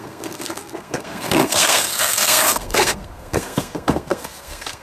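A blade slitting the packing tape on a cardboard box, with a loud rough tearing scrape about a second in that lasts about a second. Sharp clicks and scuffs of cardboard follow as the flaps are worked open.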